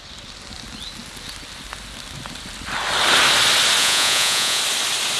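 Water poured into a hot kadai of fried, spiced peas and potatoes, setting off a sudden loud, steady sizzling hiss about three seconds in.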